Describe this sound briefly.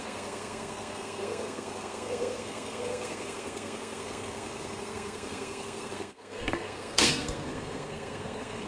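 A steady mechanical hum.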